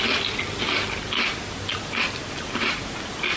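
A person chewing a mouthful of crunchy cornflake-style cereal in milk, with faint crunches about twice a second.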